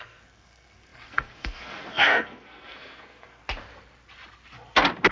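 Scattered sharp knocks and clicks with a brief rustle, ending in a quick cluster of three or four louder knocks: knocking at a door and the door being opened.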